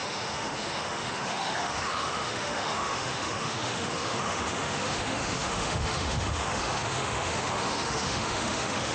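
Steady wind rushing through trees and reeds beside a lake, with a brief low rumble of wind buffeting the microphone about five and a half seconds in.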